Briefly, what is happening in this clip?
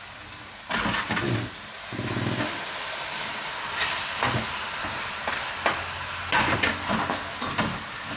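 Raw pork leg pieces sizzling in a hot stainless steel pot as they are dry-fried to draw out their water, with a metal ladle clanking and scraping against the pot as they are stirred.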